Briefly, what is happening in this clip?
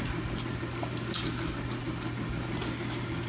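A steady low hum over a soft rumble, with a few faint clicks.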